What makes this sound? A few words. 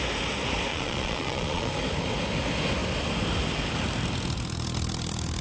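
aircraft engine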